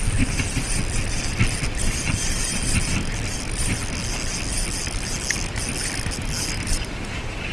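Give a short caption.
Spinning reel being cranked, whirring steadily with short pauses as line is retrieved, with a few sharp clicks and knocks from handling the rod and reel.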